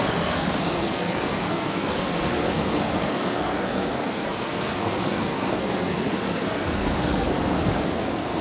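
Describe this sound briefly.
Black Sea surf breaking and washing up a sandy beach.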